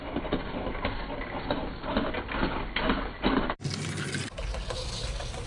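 A LEGO pullback motor whirring through its gears as the plastic truck runs, with a dense clatter of clicks from the plastic parts; the sound breaks off abruptly about three and a half seconds in and again a second later, where the footage is cut.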